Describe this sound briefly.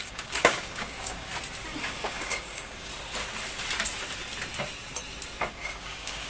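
Close-miked eating by hand: chewing and mouth smacks while fingers gather rice on a steel plate, with scattered soft clicks and scrapes of fingers on the metal.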